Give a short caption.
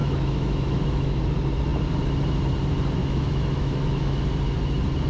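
Helicopter in flight: a steady, loud drone of engine and rotor, with a constant low hum and a faint high whine above it.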